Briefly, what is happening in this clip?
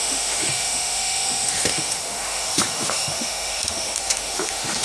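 Electric deep-sea fishing reel's motor whining steadily as it winds in line.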